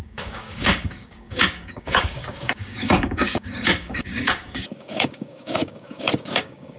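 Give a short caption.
A chef's knife slicing through a block of canned ham on a wooden cutting board, with scattered taps of the blade on the board.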